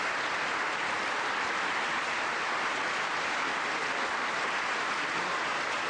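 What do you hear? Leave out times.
Audience applauding, a steady unbroken clapping that holds at an even level.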